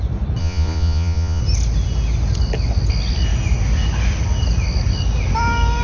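Rural outdoor ambience: a steady low rumble with faint chirping insect and bird calls. A child's voice starts near the end.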